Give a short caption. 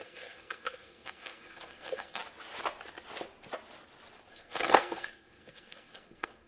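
Thin plastic bag crinkling and rustling irregularly as hands stretch a wet hat hood over a plastic-covered hat block.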